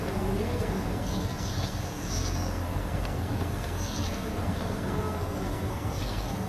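Outdoor ambience: small birds chirping briefly several times over a steady low background rumble.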